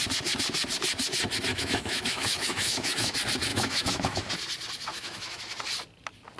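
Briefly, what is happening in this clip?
Cloth wiping briskly over the engine cover of a Northstar V8 in rapid back-and-forth rubbing strokes, cleaning off spilled oil.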